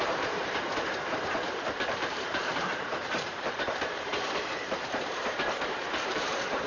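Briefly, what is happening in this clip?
Vintage passenger coaches rolling past close by, their wheels clicking over the rail joints in a steady clickety-clack. The electric locomotive at the tail of the train goes by last.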